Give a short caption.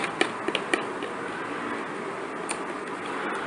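A steel palette knife scraping, pressing and tapping on a glass sheet as green colour is worked into a lump of plaster paste.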